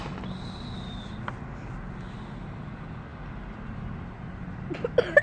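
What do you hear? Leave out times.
Over-ear gaming headset being put on and adjusted, over a steady low hum.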